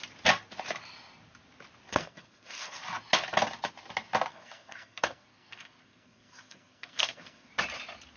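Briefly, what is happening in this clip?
Objects being handled and moved about: scattered sharp knocks and clicks with short rustles.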